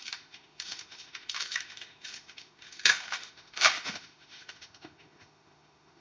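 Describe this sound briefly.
Trading cards and their packaging being handled: a run of crinkles, rustles and card slides.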